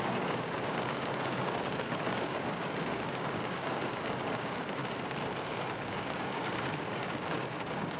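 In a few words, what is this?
rain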